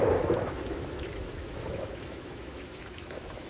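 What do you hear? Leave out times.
Steady rain with thunder.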